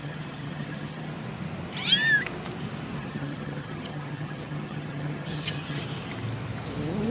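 Kitten meowing: one short, high-pitched meow about one and a half seconds in, then a longer, lower drawn-out call near the end, with a few faint clicks between them.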